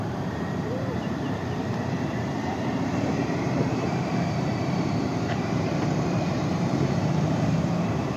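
Police motorcycles of a motorcade escort riding past in a group, giving a steady blend of engine noise that swells slightly near the end.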